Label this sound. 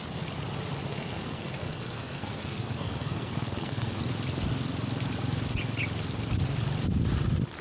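ambience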